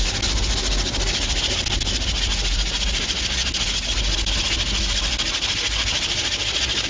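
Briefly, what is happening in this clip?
Sandpaper rubbed by hand along a weathered wooden tool handle, sanding off the old worn finish.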